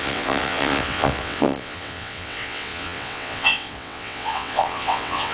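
Glass bottles and drinking glasses handled and knocked together at a bar while drinks are poured, with a few knocks early on and one clear ringing glass clink about three and a half seconds in.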